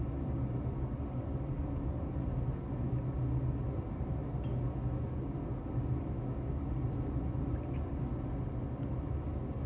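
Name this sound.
glass flask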